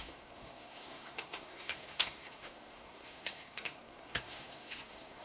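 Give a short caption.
A sheet of letter-size paper rustling and crinkling as it is folded in half and creased flat by hand, with sharp crackles scattered throughout.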